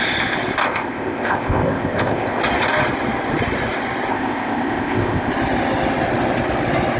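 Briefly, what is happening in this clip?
Nordco TRIPP tie machine's engine running steadily.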